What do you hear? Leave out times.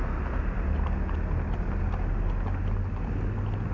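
Several horses walking on a paved street, their hooves clip-clopping in an uneven stream of knocks.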